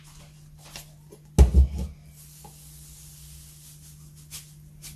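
Kitchen handling noises as a salt canister is picked up and brought over a blender jar: a sharp double knock about one and a half seconds in, then faint rubbing and a few small clicks.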